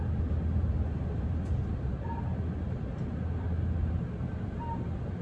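Mercedes-Benz Citaro city bus under way, its engine giving a steady low drone that eases briefly near the end. Three short faint squeaks come through about a second or two apart.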